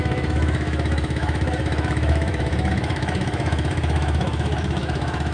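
Small motorboat engine running steadily with a rapid, even chugging.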